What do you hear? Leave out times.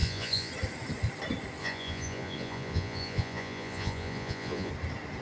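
Passenger train coaches running along the track at close range: a continuous rattle and rumble of wheels over the rails, with a few short, high wheel squeals.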